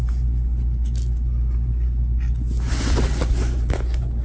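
Light handling sounds over a steady low hum: faint scattered clicks, a short rustle about three seconds in, and one sharp click a moment later.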